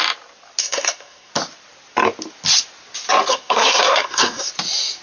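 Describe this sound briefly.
Craft things being handled on a tabletop: a run of rubbing scrapes and knocks.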